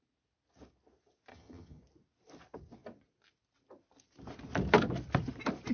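A gill net being hauled over the side of a small boat into a plastic tub, with scattered rustles and knocks that grow louder and busier about four seconds in.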